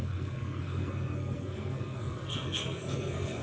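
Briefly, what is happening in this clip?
A steady low background rumble.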